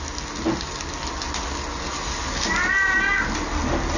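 Pork skewers and chicken sizzling on an electric grill, with a click of metal tongs about one and a half seconds in and a drawn-out cat meow about three seconds in.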